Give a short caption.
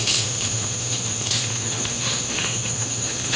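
Metal ladle stirring soup in an aluminium pan.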